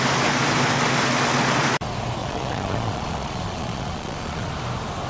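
Muddy floodwater rushing loudly through a washed-out roadbed, an even rush that cuts off abruptly about two seconds in. After it, a quieter steady low hum of a vehicle engine running.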